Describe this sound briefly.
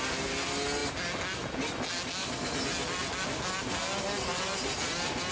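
Yamaha YZ125's single-cylinder two-stroke engine revving hard, its pitch climbing, dropping and climbing again as it pulls through the gears, over heavy wind noise.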